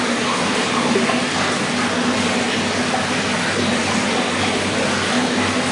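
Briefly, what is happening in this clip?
Water pouring steadily into an aquarium tank from an inflow pipe, splashing and bubbling at the surface.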